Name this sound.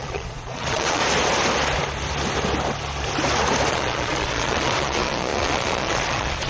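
waves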